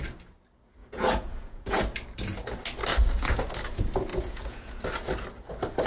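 Cardboard trading-card hobby box being handled and opened: a few light taps and clicks, then from about a second in, continuous tearing and rustling of cardboard and packaging.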